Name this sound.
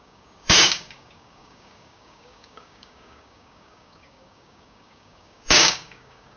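blower; air pistol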